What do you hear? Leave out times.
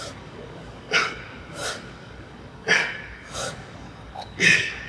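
A man breathing hard in time with bent-over barbell rows.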